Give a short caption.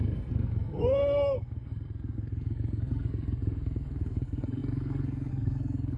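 Small vehicle engine running steadily while driving over rough ground.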